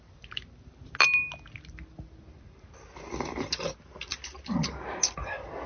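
A metal ladle clinks once against a porcelain bowl with a short ring as hot broth is ladled out. After that, people sip and slurp the broth from small bowls.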